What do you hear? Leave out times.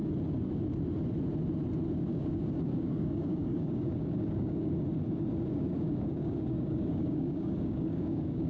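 Boeing 757-200 jet engines heard from inside the passenger cabin during the climb after takeoff: a loud, steady, low rumble that holds even throughout.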